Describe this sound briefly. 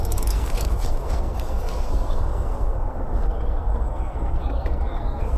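Spinning reel being wound to retrieve a lure.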